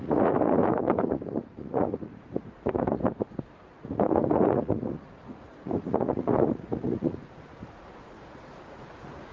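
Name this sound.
wind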